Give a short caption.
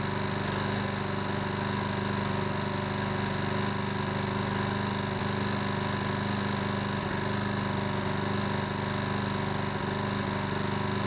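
Briggs & Stratton 8.75 OHV single-cylinder engine on a Toro TimeMaster mower idling steadily while warming up, blades disengaged. The engine is set to sit at this low idle until the blades are engaged, when it revs up.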